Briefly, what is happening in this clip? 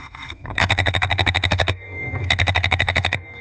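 Paintball markers firing in rapid bursts of shots, with shouting voices in the pauses between bursts.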